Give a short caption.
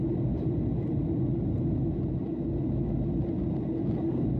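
Steady cabin noise of an airliner in flight: the jet engines and the rushing air make an even low rumble, with faint steady high-pitched tones over it.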